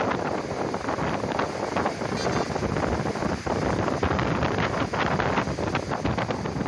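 Water from a burst water main rushing down a rocky slope in several cascades and flowing across a flooded road, a steady loud rush mixed with wind buffeting the microphone.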